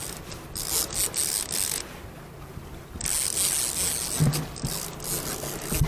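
Fishing reel being cranked to bring in a hooked king salmon, its gears whirring, with a short pause about one and a half seconds in. A few low knocks come near the end, the loudest a sharp one about five and a half seconds in.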